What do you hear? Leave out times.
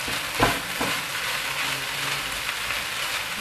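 Tuna and onion filling sizzling in a nonstick frying pan over a gas flame while a silicone spatula stirs it, scraping the pan and knocking against it now and then.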